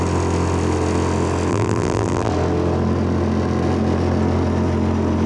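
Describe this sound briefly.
Honda four-stroke outboard motor running steadily at cruising speed, driving a Progress-4 motorboat under way.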